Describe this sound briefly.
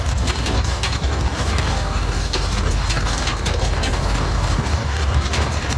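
Honda Pioneer 1000 side-by-side driving through a shallow pond, its tyres churning water and breaking thin ice, with many sharp cracks and clicks from the ice over a steady low rumble.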